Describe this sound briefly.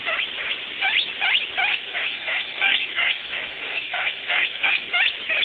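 Guinea pigs squeaking.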